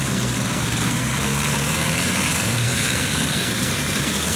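Home-built tractor engine running steadily at a constant, low pitch.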